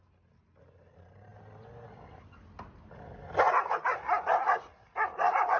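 Two dogs snarling at each other across a fence. A low growl starts about half a second in, then a rapid volley of loud barks begins about three and a half seconds in, breaks off briefly, resumes, and ends with one last bark.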